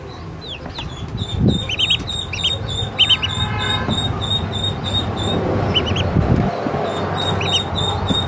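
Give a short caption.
A group of newly hatched Pekin ducklings peeping, many short high cheeps at irregular intervals.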